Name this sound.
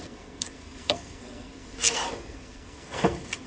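lathe chuck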